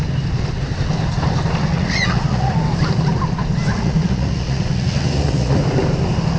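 Vekoma mine train roller coaster running along its track at speed, heard from a rider's seat: a loud, steady rumble of the train with wind rushing over the microphone. A few faint, brief high squeals come about one and a half seconds in.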